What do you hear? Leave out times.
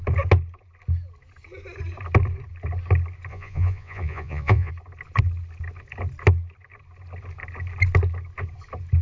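Kayak paddle strokes.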